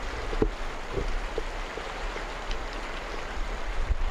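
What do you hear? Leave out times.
Shallow river rushing steadily over stones and gravel riffles, with a low rumble underneath.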